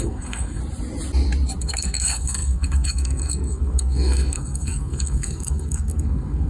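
Scattered light metallic clicks and clinks from handling a steel knife blade and a steel knife-sharpening clamp, over a steady low background rumble.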